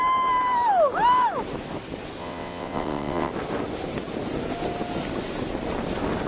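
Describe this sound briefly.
The steady rush of the falls' water and wind buffeting the microphone aboard a tour boat.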